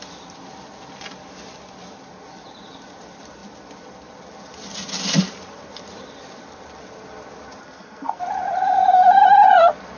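Light Sussex hen on the nest while laying an egg, giving one long, drawn-out call that grows louder and cuts off abruptly near the end. About four and a half seconds in there is a short rustling swell.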